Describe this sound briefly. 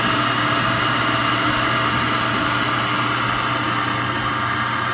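Anycubic i3 Mega 3D printer running a print: its stepper motors whine in several steady tones over the hiss of its cooling fans.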